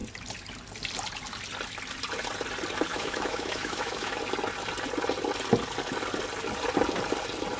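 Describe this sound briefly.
Water from a tap running and splashing into a pot as rice is rinsed and stirred by hand.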